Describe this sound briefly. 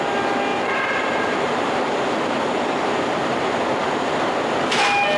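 E531 series electric train heard from inside a car.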